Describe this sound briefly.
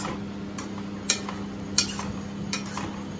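Metal spatula stirring potato and radish pieces in a metal kadhai, clinking and scraping against the side of the pan several times. A steady low hum runs underneath.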